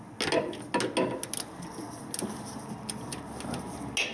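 A hand ratchet clicking a few scattered times while snugging the drain plug in an oil filter housing cap, with one sharper click about four seconds in.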